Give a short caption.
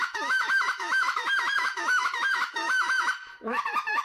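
Micro-diameter Mania Zephyr white-fronted goose call blown with both hands cupped around it, giving a quick run of rising-and-falling goose yelps.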